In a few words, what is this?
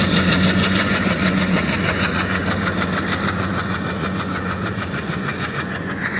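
diesel locomotive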